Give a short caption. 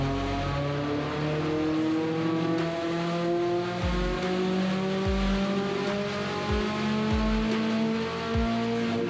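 Turbocharged Subaru flat-four engine on a chassis dyno at full throttle, its pitch climbing steadily through a long pull in one gear.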